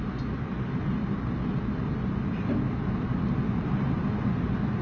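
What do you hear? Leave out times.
Strong typhoon wind blowing steadily, with heavy low wind noise on the phone's microphone.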